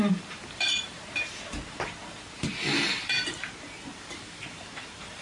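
Metal forks clinking and scraping on ceramic plates during a meal, with two clear ringing clinks, one about half a second in and one about three seconds in, and a few softer taps between them.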